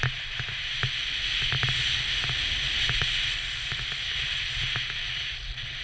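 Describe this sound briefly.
Edges sliding and scraping on hard-packed snow during a run down a ski slope, heard through an action camera, with a low wind rumble and scattered sharp knocks as the camera is jolted.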